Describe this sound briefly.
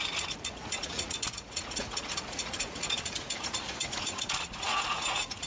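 Antique belt-driven cast-iron feed mill grinding corn kernels: a dense, rapid, irregular clattering of grain and metal. The small stationary gas engine driving it by a flat belt runs underneath.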